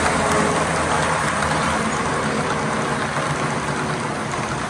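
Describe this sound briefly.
Model train freight cars rolling past on the track: a steady rattling clatter of wheels on the rails over a low motor hum, easing slightly as the cars go by.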